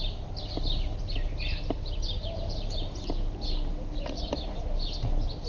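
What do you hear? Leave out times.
Songbirds chirping steadily.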